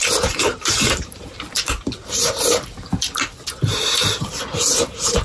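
Close-miked eating sounds: chewing and wet mouth smacks, with fingers scraping rice across a steel plate. A run of short, irregular clicks and smacks.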